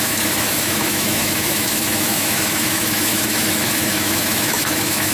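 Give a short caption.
Leafy greens sizzling steadily in a hot frying pan while being turned with wooden chopsticks, with a few light clicks of the chopsticks against the pan.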